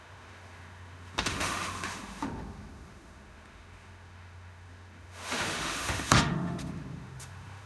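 Sliding side door of a steel dumpster scraped open, then about four seconds later scraped shut, ending in a loud metal bang.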